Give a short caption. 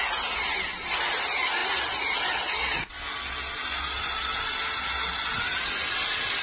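Makita 22 mm rotary hammer running with no bit or load.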